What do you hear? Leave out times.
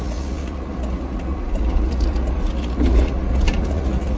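Car engine and road noise heard from inside the cabin while driving slowly: a steady low rumble with scattered light clicks and rattles.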